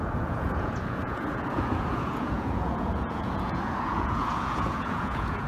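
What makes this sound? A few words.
road traffic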